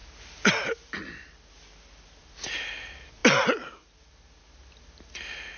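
A man's short coughs: one a little over half a second in with a smaller one just after, and a louder one about three and a half seconds in, each dropping in pitch.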